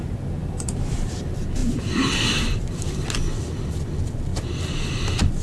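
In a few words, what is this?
trading cards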